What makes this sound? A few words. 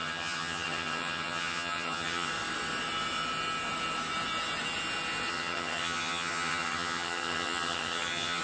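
mini blower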